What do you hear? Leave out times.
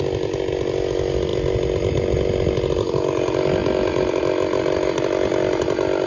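Stihl 066 two-stroke chainsaw running steadily while cutting into the base of a large willow trunk.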